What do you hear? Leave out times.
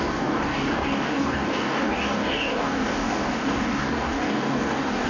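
Distant shouted voices over a steady low rumble of idling vehicles and traffic.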